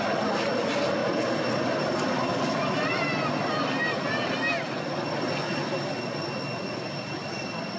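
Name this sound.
baby monkey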